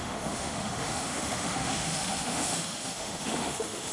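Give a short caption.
TTC Yonge line subway train running on curved track.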